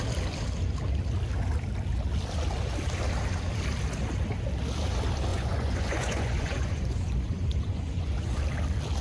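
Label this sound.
lake waves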